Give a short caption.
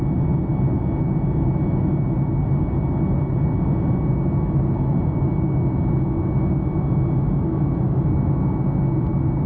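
Cabin noise of a Boeing 737 MAX 8 in climb, heard from a window seat beside the engine: the CFM LEAP-1B turbofan's steady low rumble and rush of air, with a thin steady whine on top.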